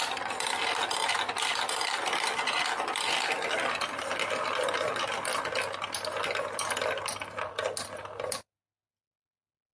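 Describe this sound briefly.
Plastic balls rolling and clattering down a plastic building-block marble run, a dense, continuous rattle of many small clicks.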